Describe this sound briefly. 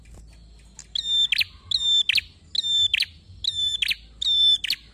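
A caged prenjak, a small rufous-headed tailorbird-type songbird, calling persistently: loud, sharp notes that each sweep steeply down in pitch, given in quick pairs and triplets with short pauses between, over and over.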